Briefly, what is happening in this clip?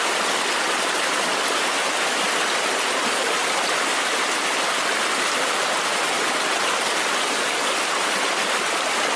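Steady, unbroken rushing of running water, a stream-sounds recording, with no single splashes or drips standing out.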